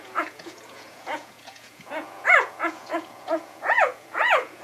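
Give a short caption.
Newborn vizsla puppies squeaking and whimpering.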